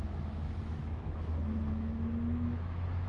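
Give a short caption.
Car engines pulling away.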